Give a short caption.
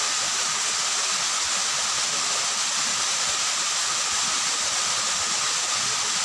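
Steady rushing of a waterfall pouring down a rock face into a pool, an even hiss that holds at the same level throughout, with a faint steady tone above it.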